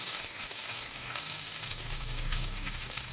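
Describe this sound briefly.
Mustard seeds, green chillies and curry leaves sizzling and crackling in hot oil in a kadhai, the steady sizzle slowly dying down.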